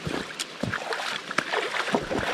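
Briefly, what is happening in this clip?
Waders sloshing and splashing through shallow water over a stony riverbed, with irregular splashes, over the steady rush of the river.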